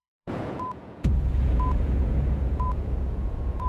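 Short steady beeps of a video countdown leader, one a second, over a loud steady low rumble and hiss that comes in with a click about a second in.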